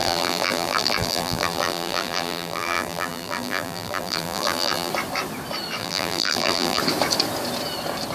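Mallard drake quacking in short, repeated calls as it tussles with a cat, the loudest call coming about two-thirds of the way through.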